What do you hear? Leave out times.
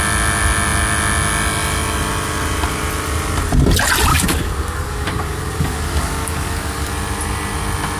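Water bubbling and churning in an aerated fish tank, with the steady hum of its air pump.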